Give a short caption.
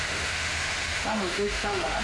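Sliced tomatoes and onions sizzling in hot oil in a pot, a steady frying hiss, while a metal utensil stirs them.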